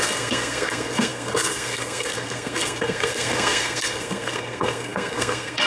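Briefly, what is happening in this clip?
Wooden spoon stirring a thick pineapple and coconut-paste mixture in the stainless steel inner pot of an Instant Pot, with irregular scrapes and light knocks of the spoon against the pot. A low steady hum runs underneath.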